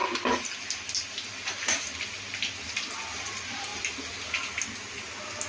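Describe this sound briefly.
Breaded chicken lollipops deep-frying in hot oil.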